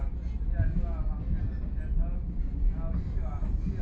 Keelung, Taiwan - On the train
Keelung City, Taiwan